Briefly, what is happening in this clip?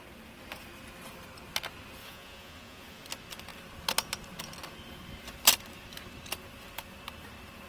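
Irregular small clicks and light metal taps from a screwdriver and a steel motherboard shield being unscrewed and handled.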